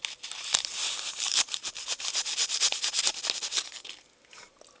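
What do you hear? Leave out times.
Close mouth sounds of eating a sour candy stick coated in sour powder.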